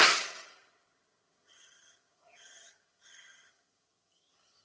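A single loud bang that dies away over about half a second, then a bird calling three times in quick succession.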